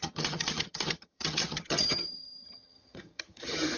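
Typewriter keystrokes clacking in quick succession, about five a second, then the typewriter's bell dinging once about two seconds in and ringing away. Near the end comes a longer rushing slide, like the carriage being returned.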